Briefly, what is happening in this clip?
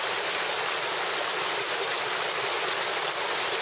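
Mountain river rushing steadily over boulders in shallow white-water rapids.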